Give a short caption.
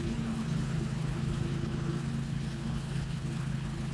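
Engine of a Cub Cadet Tiger Cat II zero-turn riding mower running steadily under load while cutting thick grass, growing gradually fainter as the mower drives away.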